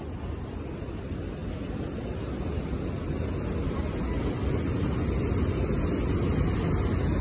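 Steady rushing roar of a waterfall and mountain stream, growing gradually louder, with a low rumble of wind on the microphone.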